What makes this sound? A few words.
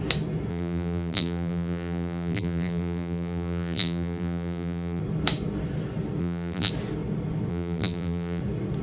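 flintknapping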